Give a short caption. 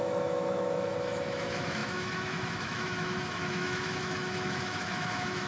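Diesel engines of silage-harvest machinery running steadily, with a continuous whine.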